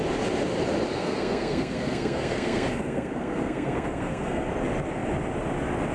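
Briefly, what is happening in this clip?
R142 subway train pulling out of an elevated station and running past.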